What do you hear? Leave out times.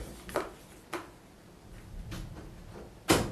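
Lego bricks being handled and pressed together: a few separate sharp clicks and knocks of plastic pieces.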